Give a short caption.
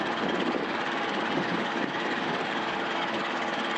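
Training helicopter's piston engine and rotor running steadily under climb power.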